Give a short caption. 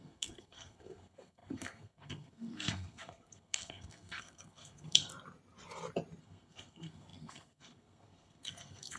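A person chewing and biting into chicken rendang and rice eaten by hand, close to the microphone: irregular short clicks and mouth smacks.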